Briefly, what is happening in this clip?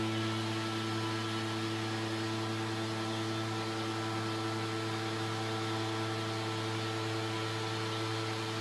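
Denver Krea Fit CNC stone machining centre running, its spindle tool cutting a granite slab under a water coolant spray: a steady hum with a hiss above it.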